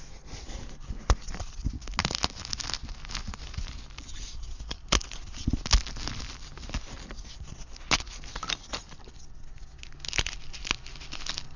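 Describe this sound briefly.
Hands crumbling and crushing blocks of chalk over a bin of loose chalk powder.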